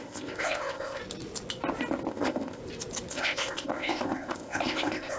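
Irregular clicks, crinkles and rustling from hands handling small drywall repair materials at a hole in the wall, with a few short squeaky sounds mixed in.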